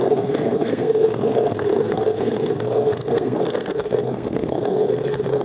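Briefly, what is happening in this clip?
Loud, even noise of a bicycle ride picked up by a camera on the handlebars: wind on the microphone and road rumble, with no single event standing out.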